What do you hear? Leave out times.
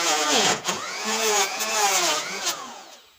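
Bosch POF 1200 AE hand router running while it is slid along its guide rail, surfacing a wooden panel, its motor pitch rising and falling in long swells.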